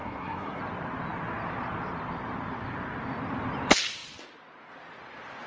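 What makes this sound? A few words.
rifle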